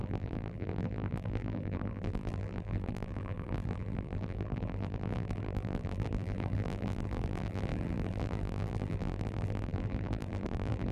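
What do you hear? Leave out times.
Fireworks display.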